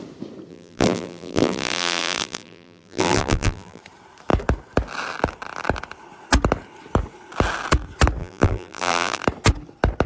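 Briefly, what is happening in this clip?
Quadruple-break artillery shell fireworks launching and bursting in rapid succession.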